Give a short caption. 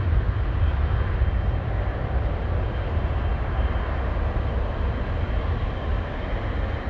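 Jet airliner's engines, loud.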